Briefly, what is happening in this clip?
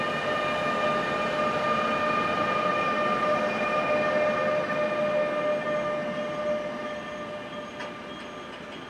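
ÖBB Class 1116 electric locomotive passing.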